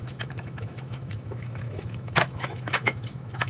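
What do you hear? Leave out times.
A person eating: chewing and scattered sharp clicks of tableware, over a steady low hum.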